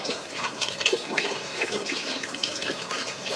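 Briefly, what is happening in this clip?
Water trickling and dripping steadily in an aquarium, a continuous patter of small splashes, with a faint steady hum underneath.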